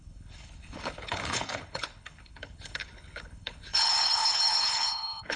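Telephone bell ringing once, a steady ring about one and a half seconds long that starts about four seconds in. Before it comes a run of light clicks and knocks.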